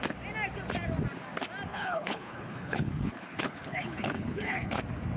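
Honour guard's footsteps striking the tarmac in slow, even time, about two sharp steps a second, as they carry a coffin. High-pitched voices rise and fall over the steps.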